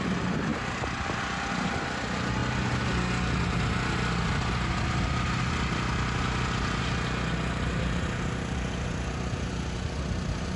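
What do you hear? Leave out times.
Steady engine noise at a concrete pour: a small gasoline engine running the concrete vibrator, over the diesel of a concrete mixer truck discharging down its chute.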